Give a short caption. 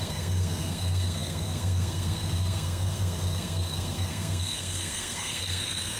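Eerie film ambience.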